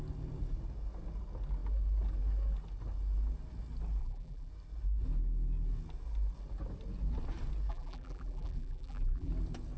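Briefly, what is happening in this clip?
1985 Toyota rock crawler's engine running at crawling speed over rocks, under a heavy low rumble.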